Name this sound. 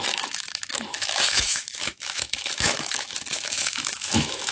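card wrapper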